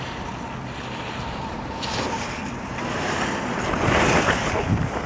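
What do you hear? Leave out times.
Wind noise on the microphone.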